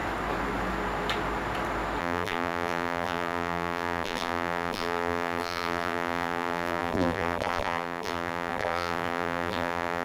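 Metal spoon and fork clicking and scraping on a plate while eating, with a few sharper, louder clinks about six and a half to eight and a half seconds in, over a steady low hiss.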